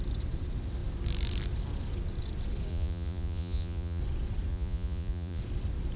Le Bourget-du-Lac, France - insectes du talus
Route du relais télévision du Mont du Chat à 1500m d'altitude les stridulations des criquets sur le talus et les bruits lointains de la vallée en arrière plan.